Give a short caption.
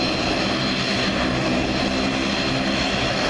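Airbus A320neo's turbofan engines running steadily at low power, a low hum under a high whine.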